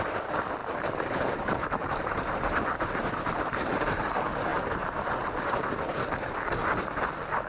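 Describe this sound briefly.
Studded fat-bike tires crunching and scraping over ice and hard snow on a fast descent, with the bike rattling over the rough surface.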